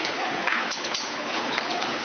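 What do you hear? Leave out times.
Automatic shrink-film cutting-and-sealing machine and its heat-shrink tunnel running together: a steady mechanical din with frequent, irregular sharp clacks.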